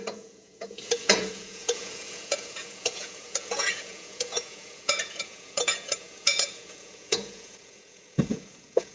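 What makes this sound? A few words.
cooking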